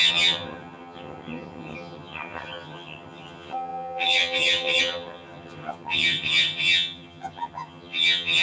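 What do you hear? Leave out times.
Parakeets calling.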